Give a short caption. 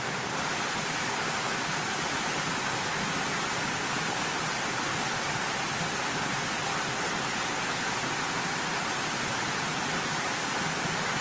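Steady, unchanging hiss of background noise with no distinct sounds in it.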